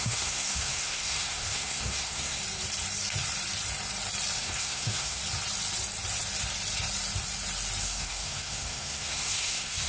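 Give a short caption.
Butter and oil sizzling in a stainless steel pot, with chopped carrot, onion and potato pushed in and stirred with a wooden spatula, with taps and scrapes of the spatula.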